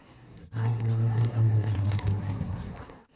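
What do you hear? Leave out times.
Siberian husky chewing and biting on a raw chicken foot, with scattered crunches and clicks of teeth on bone.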